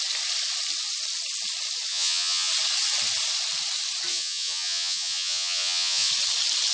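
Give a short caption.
Masala-stuffed small brinjals sizzling steadily in hot oil in a kadhai, with scattered light knocks of the spatula as they are turned over.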